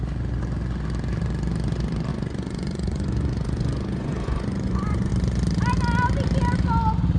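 Small engine of a youth quad running steadily, a low drone that grows slowly louder toward the end.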